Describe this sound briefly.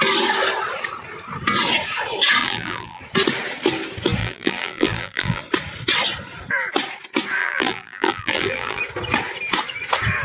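A spatula scraping and stirring through mashed goat brain in a large wok.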